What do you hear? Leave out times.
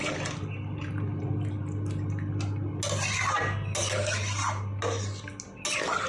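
Spatula stirring thin dal in a metal kadai: scattered knocks and scrapes of the spatula against the pot.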